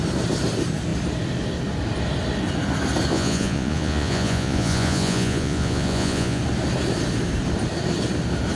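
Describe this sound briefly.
CSX rail train passing close by.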